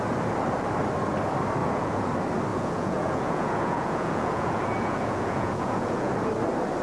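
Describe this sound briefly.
Steady outdoor background noise, a constant rush of distant street traffic with no single event standing out.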